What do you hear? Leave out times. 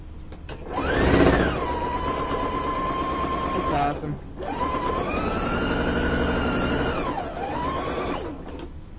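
Husqvarna Viking electric sewing machine stitching a seam.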